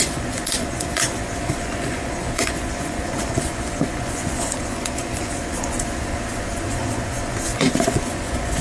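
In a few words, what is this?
hand tools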